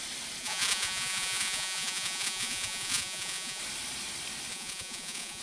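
Palmyra-palm-fruit malpua batter deep-frying in refined vegetable oil, a steady sizzle. About a second in, a second ladleful drops into the oil and the sizzling grows louder, then slowly eases.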